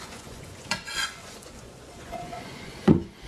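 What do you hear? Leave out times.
Omelet slid out of a frying pan onto a plate.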